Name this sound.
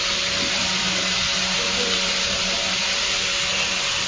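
hiss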